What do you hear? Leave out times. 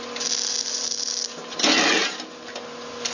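MIG welding gun tack-welding the inside corners of a sheet-steel box.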